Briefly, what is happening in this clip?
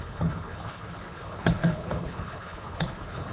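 Vegetable soup boiling in a pot while it is stirred with a silicone spatula.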